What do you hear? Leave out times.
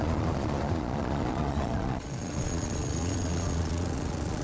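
Street traffic noise from cars moving on a city street.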